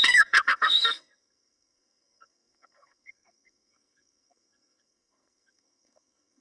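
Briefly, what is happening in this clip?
Grey francolin (teetar) calling.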